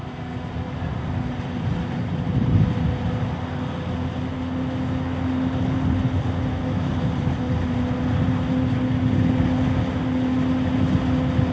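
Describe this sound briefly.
Forage harvester chopping maize, with a tractor and trailer running alongside: a steady machine drone with a constant hum that grows gradually louder.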